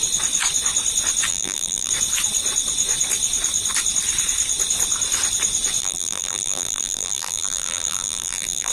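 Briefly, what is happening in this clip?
Insects chirring steadily in a rapid pulsing rhythm, with soft eating sounds and a few sharp clicks.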